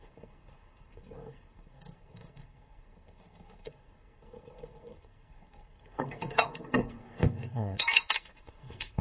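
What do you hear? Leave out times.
Metal caster corner brackets of a mobile base kit being handled and set down on a plywood panel while it is pencil-marked.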